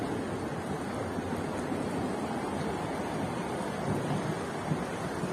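Rain falling steadily on a wet street, a constant, even wash of noise.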